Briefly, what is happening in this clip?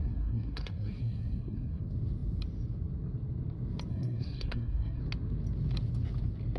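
Road and engine noise inside a moving car's cabin: a steady low rumble, with scattered light clicks and rattles.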